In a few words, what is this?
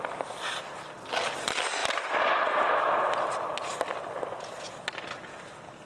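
ice hockey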